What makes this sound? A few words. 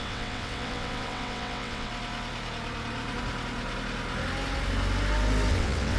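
car engine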